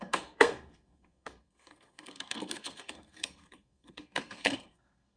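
Hard plastic clicks and snaps from a toy-grade 1/16 RC car's hinged plastic body being opened and its battery pack handled in the compartment: two sharp clicks about half a second in, a rattling run of clicks in the middle, two more clicks near the end and one last click.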